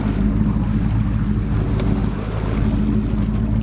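A boat's engine running with a steady low drone, over a wash of wind and water noise. A single faint click sounds about two seconds in.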